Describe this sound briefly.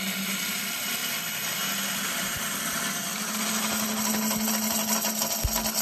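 Hand-held turning tool cutting the inside of a yew and mahogany bowl spinning on a wood lathe.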